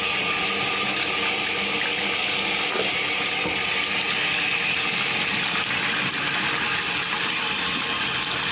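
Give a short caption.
Kitchen tap running hard into a stainless-steel sink filling with soapy water.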